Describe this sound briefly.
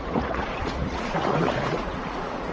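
Kayak paddle strokes splashing in a fast-flowing river over a steady rush of moving water, with a few sharper splashes and some wind on the microphone.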